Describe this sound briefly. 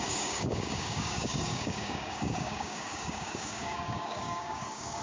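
Green Yamanote Line electric commuter train pulling in and slowing to a stop: a whine that falls in pitch as it slows, with wheels clacking over the rails.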